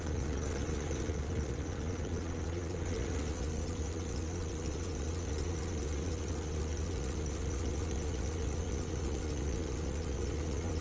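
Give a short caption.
Renault hook-loader lorry's diesel engine running while its hydraulic hook-lift sets down a steel roll-on/off bin, with a steady whine over the engine.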